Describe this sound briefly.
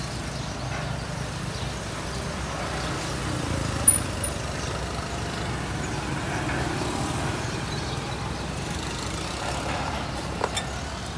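Road traffic noise: a steady rumble of passing vehicles.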